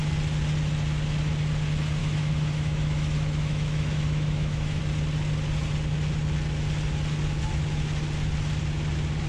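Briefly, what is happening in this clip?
Lorry engine running at motorway speed, heard inside the cab, over steady tyre, road and rain noise from driving on a soaking wet road.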